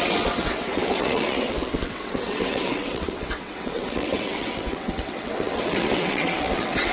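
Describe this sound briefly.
Koleje Dolnośląskie electric multiple unit running past at close range, its wheels clicking over the rail joints, with a thin steady whine over the rumble.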